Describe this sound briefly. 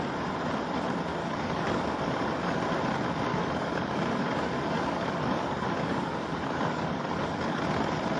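Honda CB1100RS air-cooled inline-four engine running at a steady cruise, mixed with constant wind and road noise at speed. No change in engine speed.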